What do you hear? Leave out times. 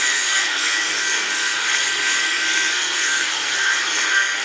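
Handheld angle grinder running steadily under load.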